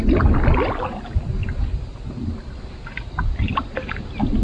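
Canoe paddling: water splashing and dripping from the paddle blade with each stroke, over a steady low rumble.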